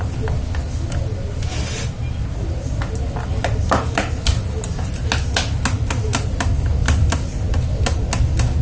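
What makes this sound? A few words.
chopsticks in bowl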